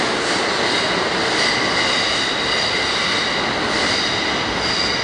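R-32 subway train pulling away through the tunnel: a steady run of wheel-on-rail noise with a high, several-toned squeal of the wheels on the rails held throughout.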